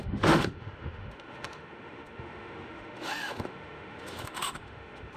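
Corded electric drill run in several short bursts as it bores into the wooden bed post, the loudest burst about half a second in.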